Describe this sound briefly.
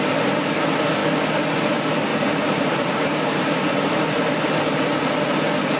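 Single-engine propeller airplane's piston engine and propeller droning steadily in cruise flight, heard inside the cockpit with a constant rush of airflow noise.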